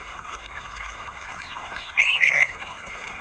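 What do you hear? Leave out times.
Steady rush of running water.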